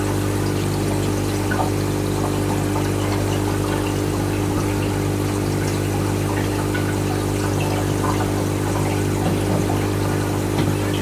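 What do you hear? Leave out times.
Reef aquarium running: water trickling and pouring constantly over a steady low hum from its circulation pumps.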